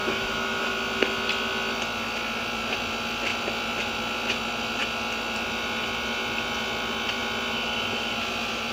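Steady electrical hum, with faint scattered clicks and soft eating sounds as rice is picked up by hand and chewed.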